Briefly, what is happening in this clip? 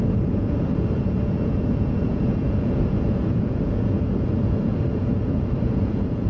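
Steady cabin noise of a Boeing 737-200 in flight, its Pratt & Whitney JT8D turbofan engines running, heard from inside the cabin.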